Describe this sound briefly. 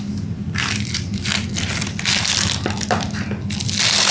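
Hands unpacking sweets. First a run of sharp plastic clicks and small rattles as a toy candy dispenser is opened and coated chocolate candies are tipped out.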